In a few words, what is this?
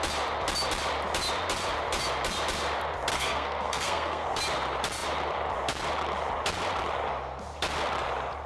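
pistol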